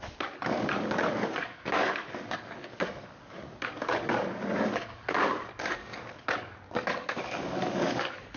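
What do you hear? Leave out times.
Skateboard wheels rolling on rough asphalt, broken by many sharp clacks of tail pops, board flips and landings as flatground tricks are tried.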